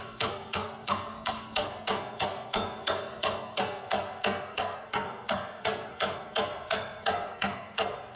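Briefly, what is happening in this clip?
Hammer repeatedly striking the plunger of a metal grease-zerk rejuvenator tool on a plugged grease fitting, each blow ringing.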